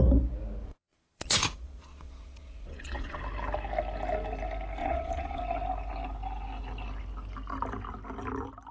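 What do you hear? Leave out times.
Two sharp clinks of glass.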